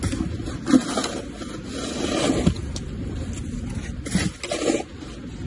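Snow shovel scraping along the ground and pushing snow, several separate strokes about one to two seconds apart, with a short sharp scrape about half a second in.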